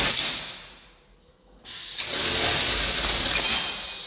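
Aluminium roll-up compartment door on a fire engine rattling shut with a bang at the start. About two seconds in, a second run of rattling lasts about two seconds.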